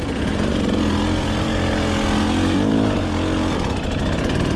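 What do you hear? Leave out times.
Husqvarna enduro dirt bike engine heard close up on rough rocky ground, its revs rising and falling constantly as the throttle is worked.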